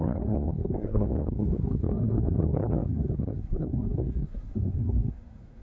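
Heavy wind buffeting the microphone, with a shovel digging into sandy soil, scraping and thudding with each stroke. The rumble drops away near the end.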